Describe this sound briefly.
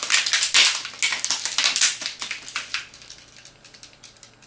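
A camera strap with a Falcam magnetic quick-release buckle clicking and rustling as the camera hanging from it is shaken and jerked to test the buckle's hold.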